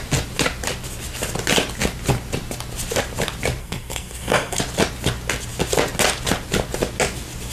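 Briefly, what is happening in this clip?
A deck of cards being shuffled by hand: a steady run of soft card flicks and slaps.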